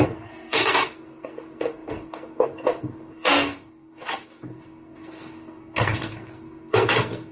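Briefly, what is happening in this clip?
Irregular plastic knocks and clicks, over a dozen of them, as the plastic housing of a CNY portable embroidery machine is handled and lifted off. A faint steady hum runs underneath.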